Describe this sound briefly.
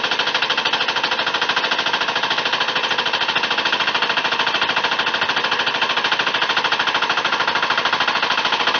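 Two-wheel hand tractor's single-cylinder diesel engine running under load while plowing a paddy, a fast, even chugging.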